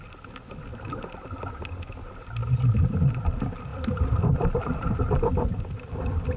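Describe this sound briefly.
Underwater sound through an action camera's housing: near silence.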